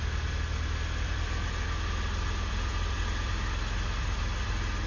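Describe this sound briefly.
Clicks and knocks.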